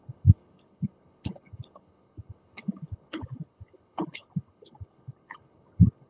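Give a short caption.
Irregular clicks and taps of keys being pressed on a laptop keyboard, with a couple of heavier thumps.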